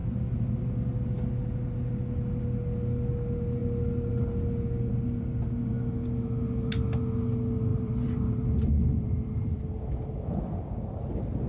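Shinkansen train heard from inside the passenger cabin: a steady low running rumble with a thin whine that slowly falls in pitch and fades, as the train slows for a station stop. A couple of faint clicks come partway through.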